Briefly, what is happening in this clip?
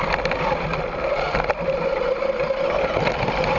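Axial SCX10 II RC crawler's electric motor and gear drivetrain whining steadily under throttle, heard from a camera mounted on the truck.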